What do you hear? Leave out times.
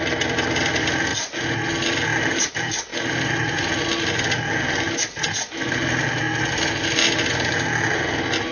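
Mini CNC pen plotter built from DVD-drive mechanisms running a drawing job: its small stepper motors buzz and whine in shifting tones as they move the pen carriage and the paper bed, broken now and then by brief clicks and short pauses.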